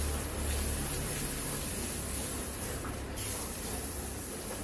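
Water from a garden hose jet spraying onto wet paving tiles: a steady hiss of spray.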